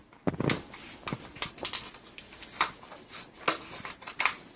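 Scissors snipping at the tangled material around a plant's roots: a series of short, sharp snips and clicks at uneven intervals, with a louder one near the end.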